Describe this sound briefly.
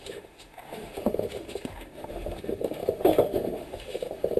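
Chopped vegetables tipped and pushed by hand from a plastic container into a cast-iron pot of tomato broth: irregular plops, small splashes and knocks of the plastic tub.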